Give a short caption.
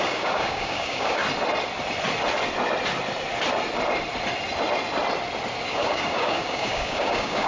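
JR Freight EF210 electric locomotive and its long train of container wagons passing close by at speed, wheels clattering over the rail joints in rapid repeated clicks. The level-crossing alarm bell is ringing.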